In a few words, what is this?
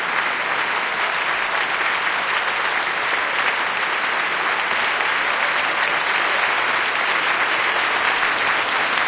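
noise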